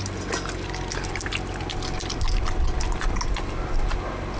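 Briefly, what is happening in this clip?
A German shepherd–pit bull mix eating raw meat and bone from a stainless steel bowl: wet chewing and crunching, with many short, sharp clicks of teeth on bone and the bowl.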